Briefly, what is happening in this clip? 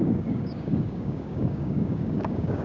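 Wind buffeting a camcorder's built-in microphone high on an open tower: a steady low rush.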